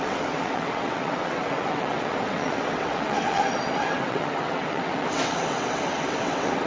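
Diesel railcar rolling slowly and coming to a stop, a steady running rumble. Short high squeals come about three and a half seconds in, and a thin high squeal lasting about a second and a half near the end.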